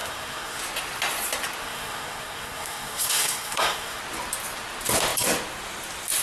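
Scattered light clicks and knocks, about ten of them at uneven gaps, over a faint steady hiss; the loudest are a close pair about five seconds in.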